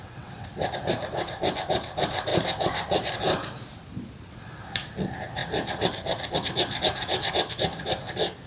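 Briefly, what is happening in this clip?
A coin scratching the silver coating off a Gratta e Vinci '10X' paper scratch card in quick back-and-forth strokes. It comes in five short bouts with brief pauses between them.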